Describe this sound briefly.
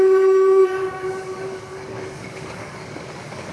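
Harz narrow-gauge steam locomotive sounding its whistle.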